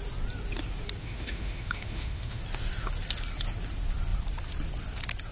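A person eating charred grilled fish: quiet chewing with scattered small clicks and crackles, then fingers picking at the burnt fish skin and flesh.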